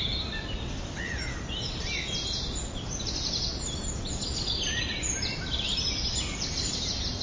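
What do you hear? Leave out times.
Several small birds singing and calling at once, with many quick chirps and trills, over a steady low rumble.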